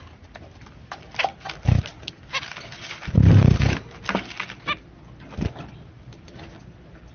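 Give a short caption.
Zebra finches giving short nasal calls, scattered irregularly.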